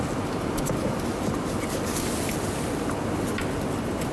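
A few faint clicks of small nuts being threaded by hand onto studs in a plastic inner fender liner, over a steady low hiss.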